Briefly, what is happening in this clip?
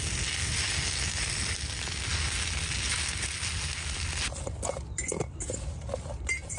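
Diced potatoes sizzling as they fry in a pan over a campfire, stirred with a wooden utensil.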